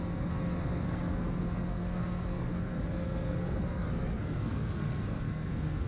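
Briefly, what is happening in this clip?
Kawasaki Z650 parallel-twin engine running at a steady speed on the move, holding an even engine note, with wind noise over the microphone.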